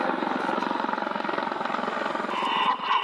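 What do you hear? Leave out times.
Mi-24 Hind attack helicopter on a display pass: loud turbine and main-rotor noise with a fast, even rotor beat.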